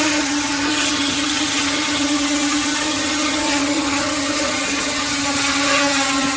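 Realacc GX210 racing quadcopter hovering, its brushless motors and 5-inch bullnose propellers giving a loud, steady buzzing whine with one strong steady tone.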